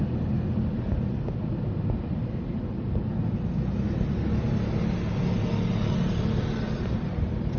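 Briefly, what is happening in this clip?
Steady rumble of a container freight train rolling across a stone-arch viaduct.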